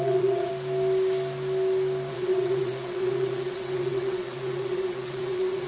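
Sustained pure tones from a sound-installation soundscape. A low tone throbs in even pulses a little faster than once a second under a steady higher tone. A faint third tone dies away partway through and the whole sound slowly fades.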